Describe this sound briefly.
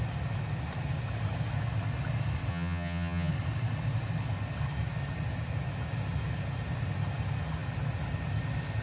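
Steady low rumble at the stove as a large pot of rice in broth boils hard.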